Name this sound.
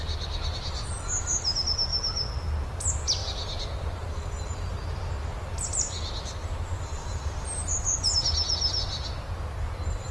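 bird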